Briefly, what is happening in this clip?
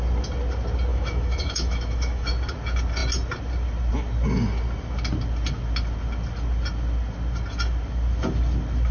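Small metal bolts clicking and clinking against the tubular metal legs and bracket of a patio table as they are handled and threaded in by hand: scattered light taps and clinks at irregular times, over a steady low hum.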